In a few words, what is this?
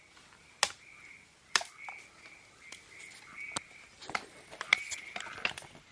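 campfire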